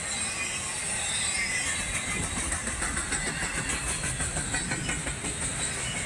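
Double-stack intermodal freight train rolling past at close range: a steady low rumble of the well cars under a high hiss, with a rapid clatter of wheels over the rail joints that is densest through the middle.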